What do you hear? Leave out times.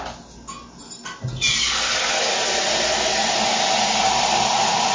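Water running from a kitchen tap: a few light clicks and knocks.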